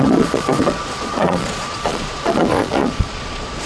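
A handful of irregular soft knocks and rubbing noises as a fibreglass racing kayak is carried on the shoulder and lowered toward the grass.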